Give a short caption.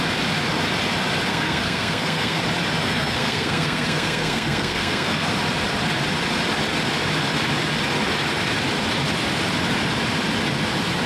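Roland Rekord four-colour sheet-fed offset press running, a steady, even machine noise without breaks.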